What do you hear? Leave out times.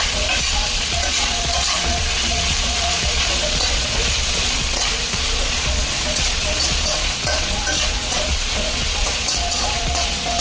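Shrimp, minced chicken and mushroom slices sizzling in a nonstick frying pan while a spatula stirs and scrapes them.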